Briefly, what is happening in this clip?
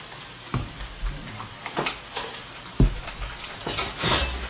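Rice and potato-stew leftovers being stir-fried in a wok on a portable gas burner: utensils scraping and clicking irregularly against the pan over a faint sizzle.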